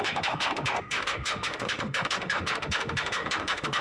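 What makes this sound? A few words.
drums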